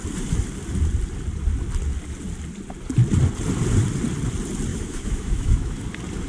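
Wind buffeting the microphone in gusts, over the steady hiss of small waves washing against shore rocks.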